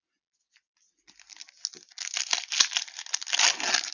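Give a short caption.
Foil wrapper of a Topps Chrome Update baseball card pack crinkling and tearing as it is ripped open by hand.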